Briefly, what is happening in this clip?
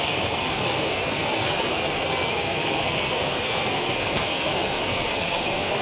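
Small woodland brook cascading over rocky steps: a steady rush and splash of falling water.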